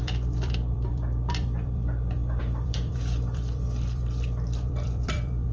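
Spatula scraping and tapping a frying pan as soft, sautéed grated zucchini slides into a glass bowl: a few scattered light taps and soft squishy sounds over a steady low hum.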